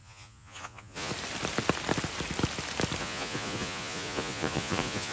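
Steady rain, with many close drops pattering. It starts abruptly about a second in, after a quiet start.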